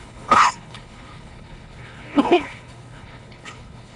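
A man groaning twice: a short cry about half a second in, then a longer wavering groan a couple of seconds later.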